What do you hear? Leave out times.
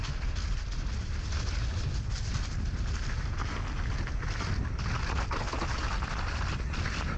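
Downhill mountain bike ridden fast over rough ground: constant wind rush on the microphone mixed with a continuous clatter of knocks and rattles from the bike and tyres.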